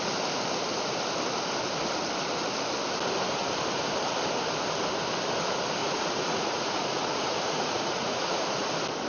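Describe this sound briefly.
Spring-fed mountain stream running over rocks: a steady wash of water noise that changes slightly in tone a few times.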